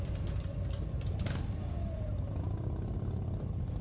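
Motorcycle engine running steadily at low road speed, heard from on the bike, a loud low drone. A brief sharp click about one and a half seconds in.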